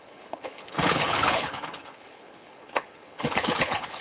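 Small engine of a motorized tow sled revving in two short bursts of about a second each, with a sharp click between them.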